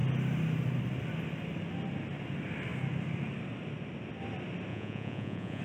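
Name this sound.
traffic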